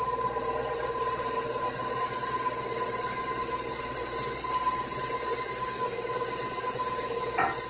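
Bowl-lift electric stand mixer running steadily, its motor whining as the beater works a thick pound cake batter of butter, sugar and sour cream. A brief knock comes near the end.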